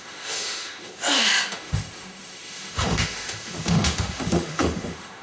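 Several dull thumps and knocks in a small room: one about two seconds in, then a cluster of them between about three and five seconds in. They follow a short rush of noise that falls in pitch.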